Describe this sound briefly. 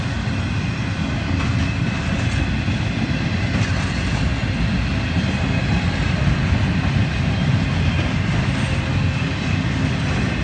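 Empty intermodal well cars of a freight train rolling past: a steady rumble of steel wheels on the rails with clickety-clack over the joints and a faint high ringing from the wheels.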